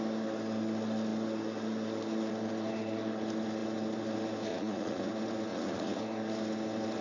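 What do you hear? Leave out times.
Stihl cordless battery lawnmower, twin-bladed and fitted with a mulch plug, running steadily while mulching grass: a steady pitched hum of motor and spinning blades.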